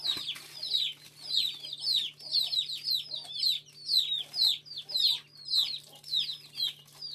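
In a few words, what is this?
chick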